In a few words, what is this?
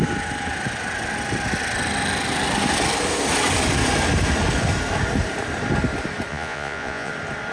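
road traffic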